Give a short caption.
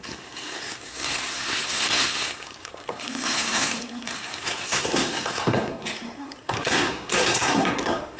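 Plastic bag rustling and crinkling as it is handled.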